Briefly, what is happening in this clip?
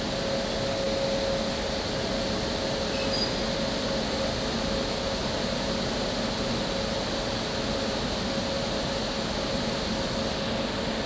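WAG-9 electric locomotive running its cooling blowers at a standstill.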